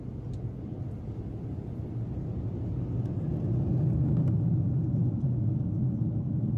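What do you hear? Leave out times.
Steady low roar of a Boeing 777-200ER airliner in flight, heard inside the cabin: engine and airflow noise.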